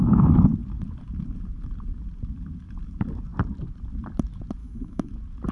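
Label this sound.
water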